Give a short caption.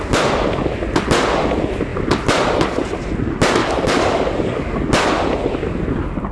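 Infinity Box 56-shot XL aerial shell cake firing a continuous volley of loud booming breaks.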